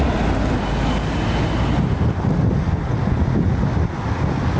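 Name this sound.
bus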